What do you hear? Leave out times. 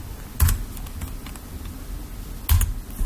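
Computer keyboard keystrokes, four separate clicks.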